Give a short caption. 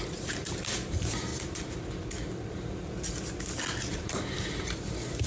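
Trading cards and clear plastic card holders being handled and set down on a tabletop mat: faint scattered clicks and light rustling, with a few sharper taps.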